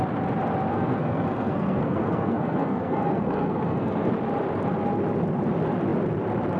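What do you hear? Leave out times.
Jet aircraft engine noise.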